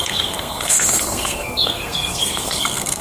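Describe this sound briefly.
Small birds chirping several times over a low outdoor background, with light clicks of metal side cutters working against the plastic drive hub of a toy excavator's track frame.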